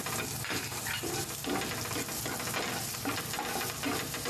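Chopped garlic sizzling in hot cooking oil in a frying pan, stirred with a wooden spatula that scrapes across the pan; the frying hiss is dotted with many small crackles.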